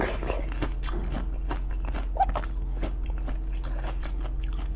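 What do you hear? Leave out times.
Close-miked crinkling and crackling of clear wrapping being handled and peeled off red, bead-filled jelly sweets: dense, irregular, sharp clicks throughout.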